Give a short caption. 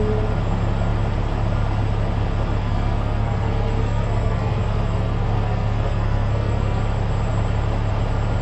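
Road and traffic noise heard while riding along a street.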